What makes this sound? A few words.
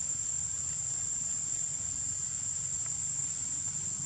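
insects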